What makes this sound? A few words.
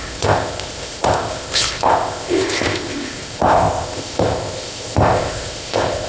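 footsteps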